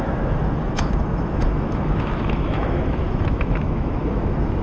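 Steady low outdoor rumble with a few faint, short ticks.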